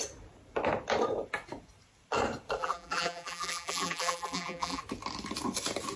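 A few sharp knife clicks on a wooden chopping board as garlic cloves are peeled, then a hand-held twist garlic crusher being worked: a steady run of rapid small clicks and crunches as the cloves are crushed.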